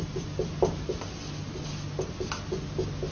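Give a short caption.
Marker pen writing on a whiteboard: a quick string of short squeaky strokes as letters are drawn, over a steady low hum.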